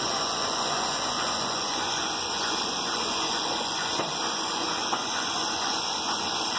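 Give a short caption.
Gas welding torch flame burning with a steady hiss while brass is heated, with a few faint knocks now and then.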